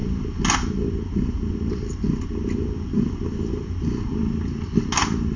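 Calico mother cat purring steadily, a continuous low rumble, while nursing her kittens. Two brief rushing noises cut in, about half a second in and near the end.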